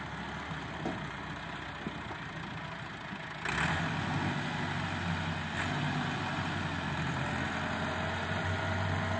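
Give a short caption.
Diesel tractor engines running: the front-loader tractor's engine rises and falls in speed as it works the loader on earth, over a steady idle.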